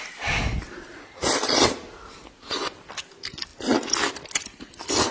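Close-miked slurping and chewing of buckwheat noodle sheets, coming in several short noisy bursts.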